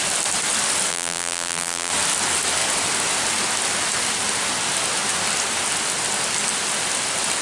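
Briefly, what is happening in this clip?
Steady rain falling, with many individual drops ticking close by.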